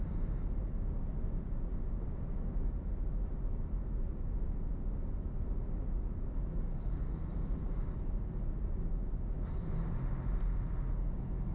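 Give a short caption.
Semi tractor-trailer cruising at highway speed, heard from inside the cab: a steady low drone of diesel engine and tyres on a wet, slushy road.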